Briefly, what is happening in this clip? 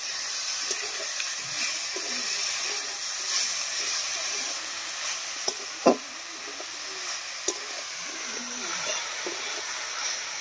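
Shredded cabbage, carrot and potato sizzling in oil in a kadai (wok) while a metal spatula stirs and scrapes through them, with a steady hiss and a few sharp taps of the spatula against the pan. This is the vegetables being sautéed down (koshano) uncovered until done.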